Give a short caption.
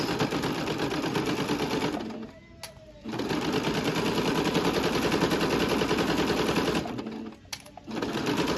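Singer Starlet sewing machine with a walking foot, stitching a quarter-inch seam through two layers of fleece.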